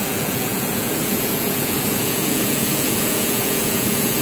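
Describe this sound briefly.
A hot air tape sealing machine's blower runs with a steady hiss.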